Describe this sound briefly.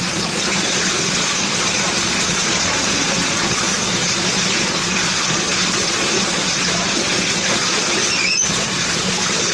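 Lory calling.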